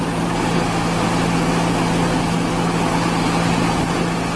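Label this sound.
heavy machinery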